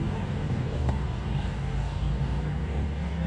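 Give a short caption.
Engine of a Polaris RZR side-by-side running steadily as it drives along a rough dirt trail.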